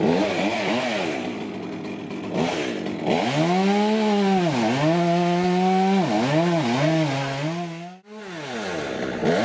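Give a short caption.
Gas chainsaw being run by a climber at the top of a tree trunk, its engine revved up to a held high pitch and dropped back over and over as it cuts, with three short breaks.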